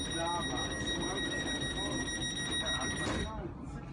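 Door-closing warning tone of a Coradia Continental electric train: a steady high beep sounds as the sliding passenger doors close, then a loud thud about three and a quarter seconds in as the doors shut, after which the tone stops.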